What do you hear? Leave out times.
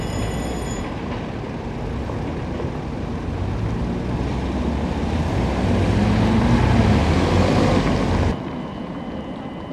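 Electric suburban train running at the platform.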